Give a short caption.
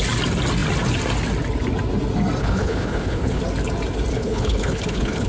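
Panasonic NA-FD10X1HRM top-load washer in its final rinse. The pulsator churns the clothes through the water, which sloshes and swishes, with a steady trickle and splash of water pouring into the tub.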